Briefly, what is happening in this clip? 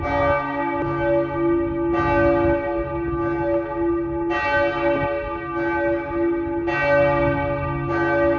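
Church tower bells pealing.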